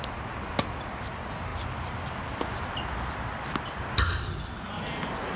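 Tennis ball being played on an outdoor hard court: a string of sharp pops from racket hits and bounces, with a louder impact and a brief rattle about three and a half seconds in, over a steady low background rumble.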